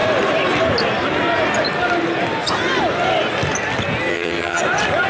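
Basketball gym ambience: sneakers squeaking on the court in many short chirps, a ball bouncing now and then, and a murmur of crowd voices.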